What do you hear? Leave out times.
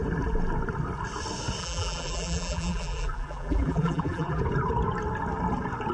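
Scuba regulator breathing.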